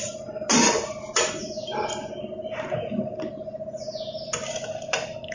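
Flat metal spatula scraping and knocking against a steel kadai while stirring flattened rice (chuda) being dry-roasted. There are about five sharp scrapes and taps, the loudest about a second in, over a faint steady hum.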